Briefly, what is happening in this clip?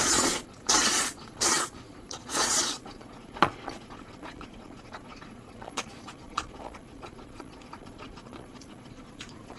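Close-up eating sounds: a man slurping and chewing spicy mixed noodles with raw beef.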